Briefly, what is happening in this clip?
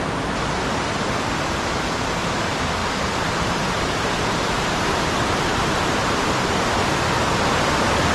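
Water pouring over a concrete weir in a mountain river.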